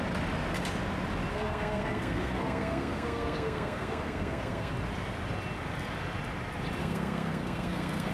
Traffic Noise, Sony ECM-MS907, Sony Hi-MD MZ-RH1 (SoundMap20120329- 26)